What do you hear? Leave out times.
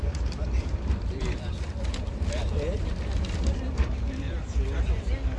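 Steady low rumble of a moving narrow-gauge passenger train heard from on board.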